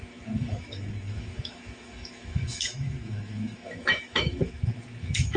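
Someone eating by hand from a plate: soft low handling sounds with a few sharp clicks and clinks, one about three seconds in and several more near the end.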